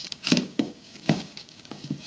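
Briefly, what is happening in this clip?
Plastic packaging and a cardboard box being handled by hand: scattered bursts of rustling, crinkling and tearing.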